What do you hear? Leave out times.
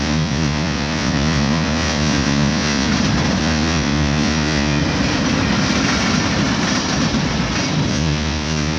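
Long mixed freight train's cars (boxcars, tank cars, covered hoppers) rolling past close by. The steel wheels make a loud, steady noise on the rail, heaviest in the low range, with light regular clicks.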